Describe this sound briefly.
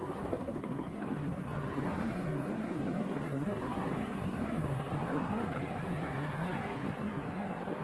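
A steady mechanical drone with a fast, even chopping beat, growing gradually louder.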